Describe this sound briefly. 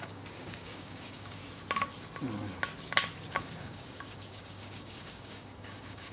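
Gloved hand scrubbing the face of an alloy wheel rim with a small scrubber and baking soda and lemon juice paste, a steady rubbing with a few light clicks and knocks.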